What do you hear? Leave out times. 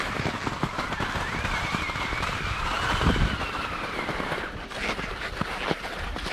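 Skis sliding and crunching on snow, a steady scraping hiss full of small crackles and clicks.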